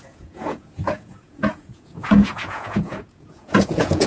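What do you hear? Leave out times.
Cloth wiping the shelves inside a cabinet.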